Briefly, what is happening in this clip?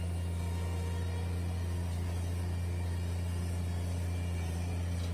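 Bobcat MT100 mini track loader's diesel engine running steadily at constant high revs while it lifts logs with its grapple, a loud even drone with a deep hum.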